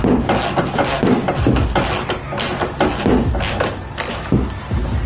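Socket ratchet clicking as it is worked back and forth on a go-kart's 17 mm front axle nut, tightening it to just snug. The clicks come in quick repeated strokes and stop a little before the end.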